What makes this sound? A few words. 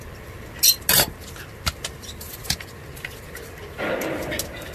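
handling clicks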